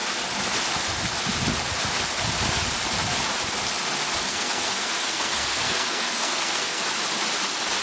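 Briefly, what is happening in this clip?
Swimming-pool waterfall: a sheet of water pouring from a spout in a tiled wall and splashing into the pool, a steady rush.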